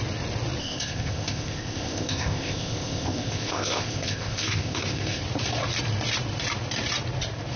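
A metal spoon scrapes and taps against a metal pot while rice is spread in it, giving sharp clicks that come more often about halfway through. Under them runs a steady sizzle from oil heating in the pot on the gas flame.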